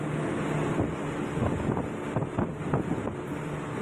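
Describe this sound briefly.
Steady drone of a ship's engine-room machinery running, a constant hum with a noisy rush, with a few light metallic clicks and knocks from handling a fuel injection pump in a vise.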